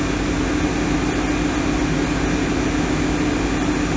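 Cabin sound of a MAN Lion's City Hybrid city bus: steady running noise with a constant droning hum and low rumble.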